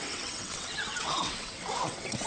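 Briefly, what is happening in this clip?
A troop of langur monkeys calling.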